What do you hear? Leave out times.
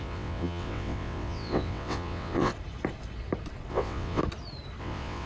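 Knife cutting and knocking on a wooden cutting board while raw lamb is butchered.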